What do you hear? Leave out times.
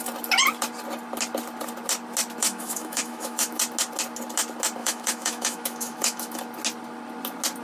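Kitchen knife chopping onion and green bell pepper on a plastic cutting board: quick, irregular taps in runs, over a steady hum.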